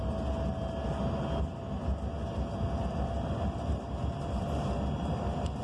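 Cabin sound of a 2019 BYD K9M battery-electric bus cruising: steady road and tyre rumble with a faint whine from its two TYC-150A in-wheel traction motors. The whine is clearest in the first second and a half.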